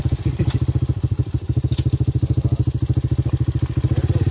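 Small motorcycle engine running at a steady pace while riding, a fast even exhaust pulse, with a couple of short clicks about one and two seconds in.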